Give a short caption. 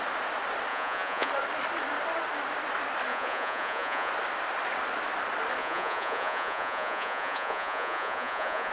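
Heavy rain falling steadily on a street and roofs.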